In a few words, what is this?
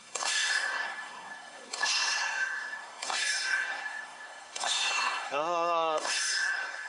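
gunshot on steel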